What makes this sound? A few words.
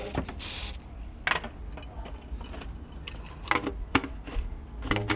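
PVC pipe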